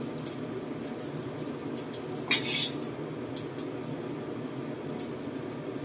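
Oil dripping from fried eggplant in a wire spider strainer back into a wok of hot oil: small scattered ticks and crackles over a steady low rush, with one sharp metal clink a little under two and a half seconds in, the strainer touching the wok.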